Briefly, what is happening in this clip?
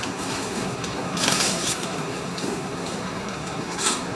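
Packing tape on a cardboard box being slit and peeled, with scattered crackles and scrapes of tape and cardboard.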